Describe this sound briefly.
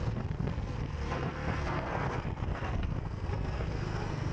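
Rental kart engine heard onboard at racing speed, running hard for a whole lap section. Its note drops and rises again several times as the kart slows for corners and accelerates out of them.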